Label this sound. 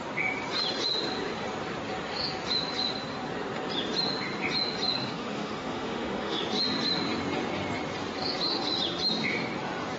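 bird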